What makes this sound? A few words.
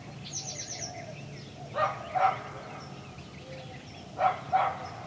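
dog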